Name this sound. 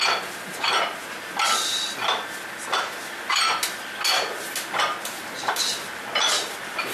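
barbell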